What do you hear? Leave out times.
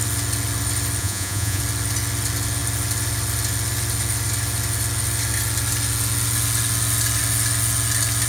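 Vibratory bowl feeder running steadily: a constant low electromagnetic hum with the continuous rattle of small plastic Rubik's Cube parts jostling in the stainless steel bowl and up its spiral track.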